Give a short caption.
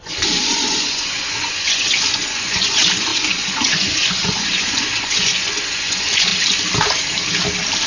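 Hands being washed under a running tap into a sink.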